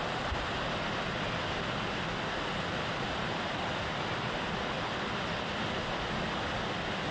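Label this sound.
ambience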